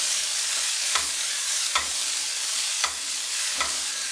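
Cooked cowpeas sizzling in a hot nonstick kadai as a spatula stirs them: a steady high hiss with a light scrape of the spatula about once a second.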